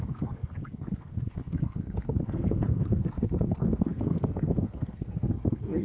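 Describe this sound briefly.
Gusty wind buffeting the microphone, a rough low rumble that rises and falls throughout.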